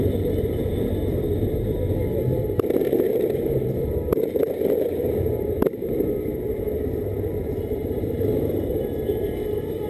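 A 250 cc motorcycle's engine running steadily at low speed, heard from the rider's position, with a few sharp clicks in the middle.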